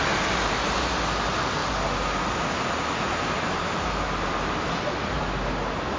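Steady city street traffic noise, an even rush without distinct events, with a faint steady whine running through it.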